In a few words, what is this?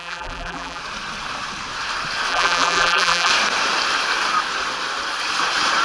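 water slide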